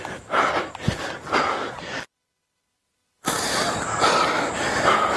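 A runner breathing hard after a sprint, close on a body-worn mic: heavy noisy breaths about once a second. The sound drops to dead silence for about a second, two seconds in, then comes back as a steadier rush of noise.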